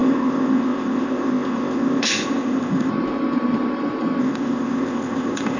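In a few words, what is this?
frying garlic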